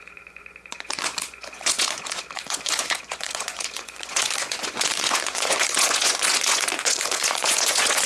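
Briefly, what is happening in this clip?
Thin plastic snack wrappers crinkling as they are handled close to the microphone, in bouts.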